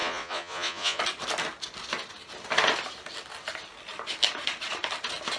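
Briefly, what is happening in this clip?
Scissors snipping through a sheet of paper in short, irregular cuts, with the paper rustling as it is turned.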